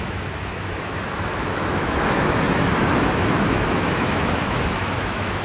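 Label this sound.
wind and surf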